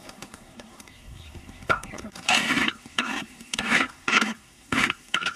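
Metal spatula scraping across a large wok in repeated strokes, about two a second, stirring chopped garlic and paste as they fry. The strokes start about one and a half seconds in, each with a faint metallic ring.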